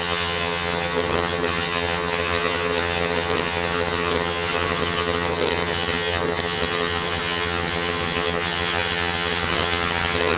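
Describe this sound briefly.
Kobalt 6-amp one-handed orbital reciprocating saw running steadily in full orbit mode, its blade sawing into a thick, dry glulam beam.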